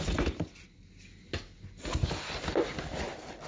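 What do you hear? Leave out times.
Cardboard box and pulp egg-tray packing being rummaged by hand.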